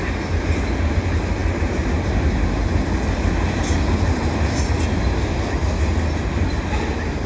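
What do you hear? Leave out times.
CN freight train's cars rolling past: a steady low rumble of steel wheels on rail, with scattered sharp clicks and a faint high wheel squeal now and then.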